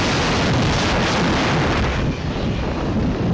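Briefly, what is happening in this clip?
Heavy wind blasting the microphone while riding on top of a moving truck.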